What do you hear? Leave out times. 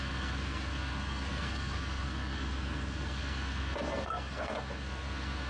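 Gas engine of a Woodland Mills HM130 bandsaw sawmill idling steadily.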